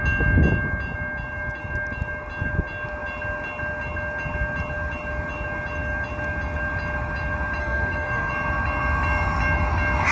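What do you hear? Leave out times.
Railway crossing bell ringing steadily as two CN GE ET44AH diesel locomotives running light approach and pass.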